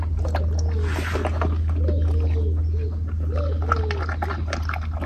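A dog lapping at the trough of a handheld travel water bottle: soft scattered licking clicks, over a steady low hum. A series of faint short rising-and-falling calls sounds through the middle of it.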